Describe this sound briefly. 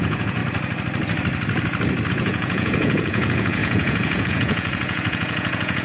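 Kubota RD85 single-cylinder diesel engine of a Quick G1000 hand tractor running steadily as it pulls a harrow through paddy mud.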